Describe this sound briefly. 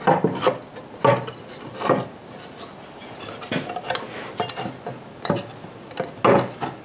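Steel pulley sheave and red steel pulley head of a wrecker boom being handled and fitted together.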